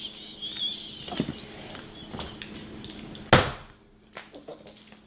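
Women laughing hard, with a wavering high-pitched squeal of laughter in the first second. About three and a half seconds in comes a single loud thump.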